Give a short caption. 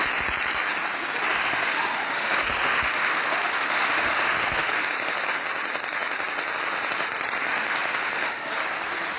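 Sustained automatic gunfire, many shots fired in rapid strings from several weapons at once.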